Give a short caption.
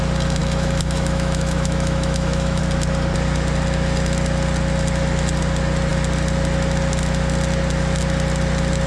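Electric arc welding on steel, a continuous crackling sizzle over a steady low hum.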